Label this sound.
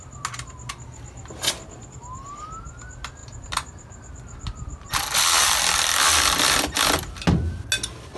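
cordless ratchet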